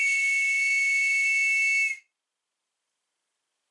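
A whistle blown in one loud, steady blast of about two seconds: two high tones sound together and then cut off sharply.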